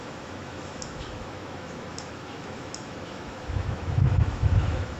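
A few faint, short clicks from grooming shears snipping hair on a dog's face. From about three and a half seconds in there are louder low thuds and rumbling.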